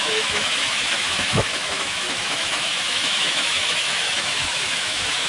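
Waterfall pouring down a mossy cliff into a pool: a steady rushing hiss of falling and splashing water. A brief low thump sounds about one and a half seconds in.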